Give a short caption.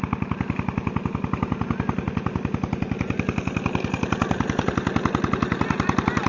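Tubewell pump's engine chugging steadily with rapid, even pulses, and water gushing and splashing over it in the first part.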